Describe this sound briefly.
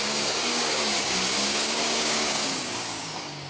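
John Deere heavy super stock pulling tractor running at full throttle under load, its pitch wavering up and down as the load changes.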